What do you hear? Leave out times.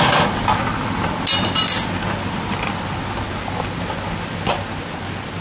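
Scattered light clicks and metallic clatter from handling a wire grilling basket and a plastic egg carton.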